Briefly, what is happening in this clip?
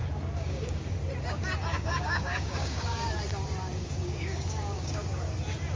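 Ford Mustang Boss 302R's V8 idling steadily, a low even engine note that does not change.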